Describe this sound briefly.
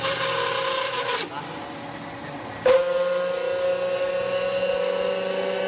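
CNC metal spinning machine running, its forming roller pressed against the metal workpiece spinning on the mandrel: a steady, pitched mechanical whine with a few brief louder rushes.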